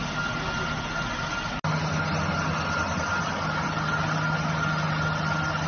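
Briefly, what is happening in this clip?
Dazzini PD1500 diamond wire saw running, its drive wheel pulling the diamond wire through a block of Carrara white marble.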